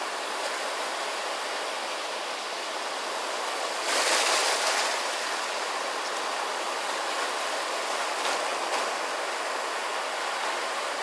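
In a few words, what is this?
waves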